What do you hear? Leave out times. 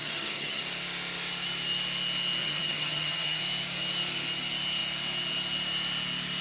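Electric carving knife running as it saws through a seven-inch layered foam mattress, a steady high motor whine over a low hum.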